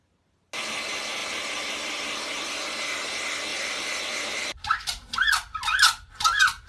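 Hand-held hair dryer blowing steadily for about four seconds, then cutting off. It is followed by a run of about six short squeals that rise and fall in pitch, roughly two a second, with knocks between them.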